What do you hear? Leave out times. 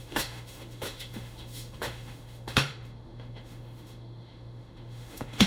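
A tarot deck being shuffled by hand.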